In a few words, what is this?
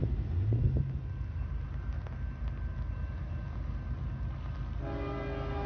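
freight train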